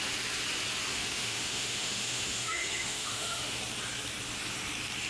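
Kato N scale model train running slowly through super-elevated curves: a soft steady hiss with a few faint, brief squeaks.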